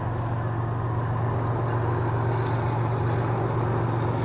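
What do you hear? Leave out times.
A CN freight train's diesel locomotive approaching: a steady low engine drone that grows slowly louder.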